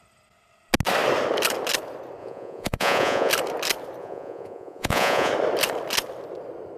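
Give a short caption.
A faint steady whine.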